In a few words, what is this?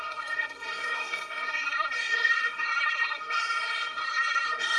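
siren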